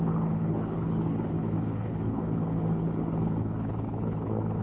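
Military helicopter running on the ground with its main rotor turning: a steady low hum and rotor beat that does not change in pitch or loudness.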